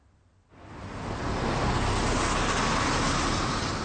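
City street traffic noise that fades in from near silence under a second in and swells to a steady rush.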